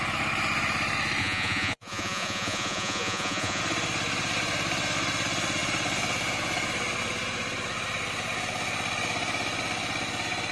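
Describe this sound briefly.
Two-wheel power tiller's single-cylinder diesel engine running steadily while its rotary tiller churns wet, muddy soil.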